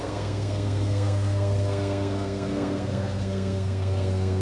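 A steady low motor hum with a stack of even overtones, getting a little louder about a second in.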